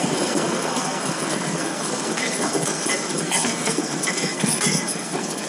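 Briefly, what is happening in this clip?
Hooves of a pair of Percheron draft horses walking on a wet dirt trail, with the metal hardware of their harness clinking along with the steps.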